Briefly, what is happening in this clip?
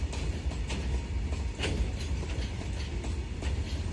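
Open-top freight wagons rolling past on the track: a steady rumble of steel wheels on the rails, with repeated clickety-clack as the wheel sets cross rail joints.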